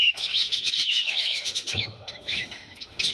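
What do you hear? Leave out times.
Many caged cockatiels and budgerigars calling together: a dense, unbroken din of chirps, chatter and squawks.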